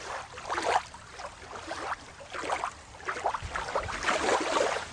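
Small waves lapping at a sandy shore in soft, irregular swishes.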